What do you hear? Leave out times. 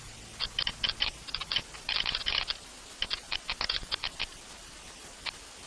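Computer keyboard keys clicking in short irregular runs of a few strokes each.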